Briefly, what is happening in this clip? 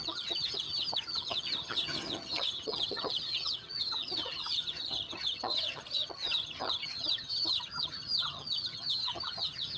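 A flock of chickens calling all at once: a dense, steady chorus of high peeping calls, with scattered light knocks underneath.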